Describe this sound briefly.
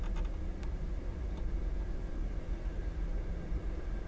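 Low rumbling background of storm wind buffeting the shed, rising and falling a little.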